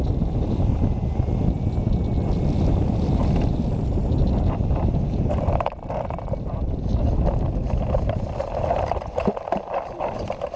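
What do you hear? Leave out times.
Airflow buffeting the microphone of a hang glider in flight, a loud, steady rush.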